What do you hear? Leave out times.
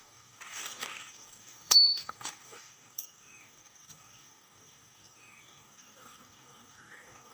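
Dry leaves rustling and thin bamboo sticks clicking and scraping against soil as a stick snare trap is set by hand.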